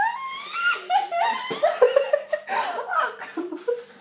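Girls laughing hard, with high-pitched, gliding bursts of laughter.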